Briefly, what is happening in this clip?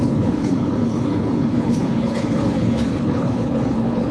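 Diesel railcar running, with its wheels rumbling on the track and a steady engine hum, slowing into a station and coming to a stop.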